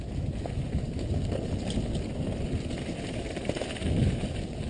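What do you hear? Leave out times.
Mountain bike riding down a dirt and leaf-covered trail.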